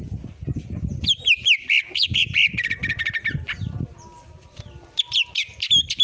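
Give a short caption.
Greater green leafbird (cucak ijo) singing two bursts of quick, falling high notes.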